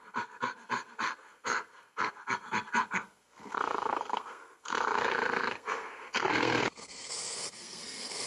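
Gorilla panting and grunting: a quick run of short breathy huffs, about three or four a second, then two longer, louder huffs. Near the end this gives way to a scratchy rustling from a hedgehog in grass.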